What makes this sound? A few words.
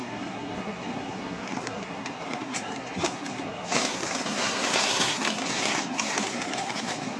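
plastic packaging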